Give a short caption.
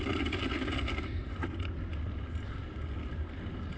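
Riding noise from a bicycle: wind buffeting the microphone as a heavy low rumble, with tyre noise and small rattles and clicks.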